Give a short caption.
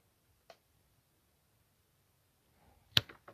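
Hand pruning shears cutting quince branches: several sharp snips of the blades closing.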